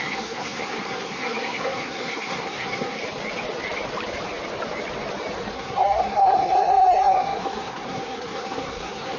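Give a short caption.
Water gushing from a rock fountain spout and splashing into a pool, a steady rush.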